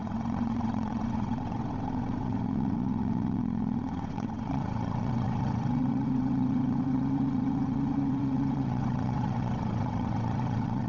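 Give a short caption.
Cruiser motorcycle engine running at a steady cruising speed, with wind and road noise.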